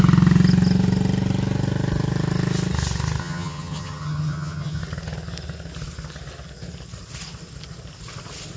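A small motorcycle passes close by and rides away down the road. Its engine note is loudest at the start and fades steadily as it pulls into the distance.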